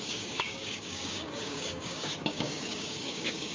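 Metal ladle stirring and scraping noodles around a hot wok, with a few sharp clicks of the ladle against the pan over a steady sizzle of frying.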